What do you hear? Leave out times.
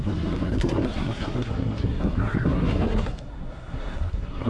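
Wind buffeting the microphone of a camera on a mountain bike rider going downhill, over a constant low rumble with quick rattling clicks and knocks from the bike on rough trail.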